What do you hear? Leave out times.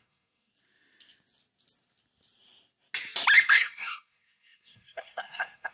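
Short bursts of human laughter and giggling.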